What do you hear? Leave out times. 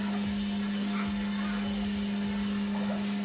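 A machine running with a steady low hum that holds one pitch throughout.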